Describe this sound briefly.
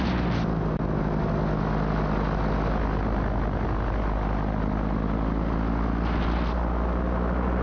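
Paramotor engine and propeller running steadily in flight.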